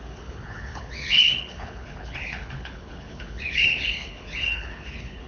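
Birds calling: short chirping squawks about four times, loudest about one and a half seconds in and again near four seconds in, over a low steady hum.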